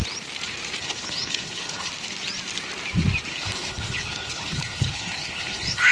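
Small birds chirping with quick rising notes over a faint outdoor background, with a few low thumps and one loud half-second animal call near the end.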